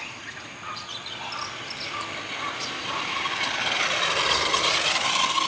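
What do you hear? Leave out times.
A small electric scooter passing close by on an asphalt road.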